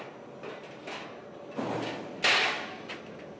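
Perforated sheet-metal cable trays being handled and stacked on a roller run-out table: a few light metal clanks and a scrape, then one loud ringing clank about two and a half seconds in.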